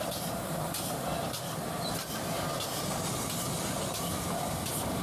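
GWR steam locomotive and its coaches rolling slowly past: a steady low rumble with sharp clicks repeating about every two-thirds of a second.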